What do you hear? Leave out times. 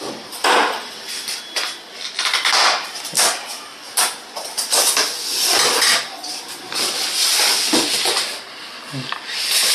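Unpacking noise from polystyrene packing blocks and a plastic packing strap being handled and cut: scattered clicks and scrapes.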